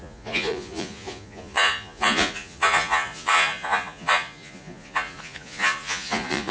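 Kitchen clatter: irregular clinks and knocks of dishes, pans and utensils being handled, a few of them ringing briefly.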